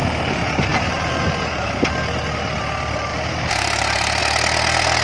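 Mahindra 475 DI tractor's diesel engine running steadily while pulling a spring-tine cultivator through dry soil, with a few sharp clicks in the first two seconds.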